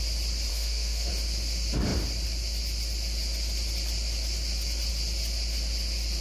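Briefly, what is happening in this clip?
Steady high-pitched insect chorus over a constant low rumble.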